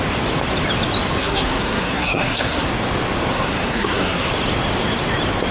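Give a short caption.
Outdoor bush ambience: a steady background hiss with scattered short bird calls and chirps, and a few faint clicks.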